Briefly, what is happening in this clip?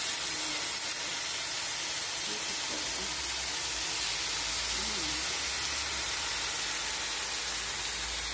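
Yogurt-marinated chicken breasts sizzling on a hot grill pan: a steady hiss.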